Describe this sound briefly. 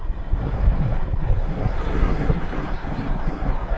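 A freight train hauled by a DB Class 152 electric locomotive rolling slowly past: a steady low rumble.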